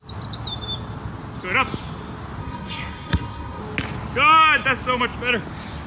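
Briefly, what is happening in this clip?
Soccer balls being kicked.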